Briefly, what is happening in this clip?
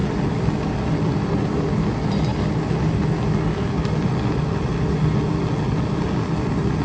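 Handheld propane torch burning steadily, a constant low rushing, heating a flint point so that rubbed-on wax melts into it.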